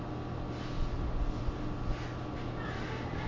Manitou Ave, Manitou Springs, CO, USA - Restaurant Kitchen Atmosphere
kitchen shuffling, doors opening and closing. Faint sounds of people talking in Spanish. Appliance hums throughout recording. Talking gets louder, a woman chuckles. Middle of the day, so not too busy. More talking and cooking, pans clanking. Car pulls up behind the restaurant.